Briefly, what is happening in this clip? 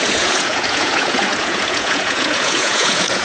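Small forest stream running over shallow riffles: a steady rush of flowing water.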